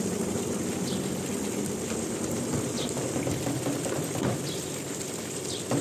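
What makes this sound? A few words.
pouring water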